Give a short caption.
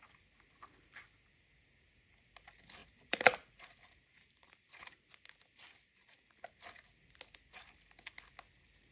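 Sticky slime being squeezed, stretched and pulled apart by hand, giving irregular crackles and small pops with quiet gaps between.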